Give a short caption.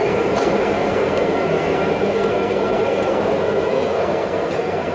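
Freight train of tank cars rolling past close by.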